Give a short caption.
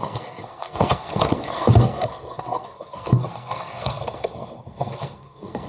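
Cardboard packing inserts being handled and shifted inside a box: irregular knocks, thuds and scraping.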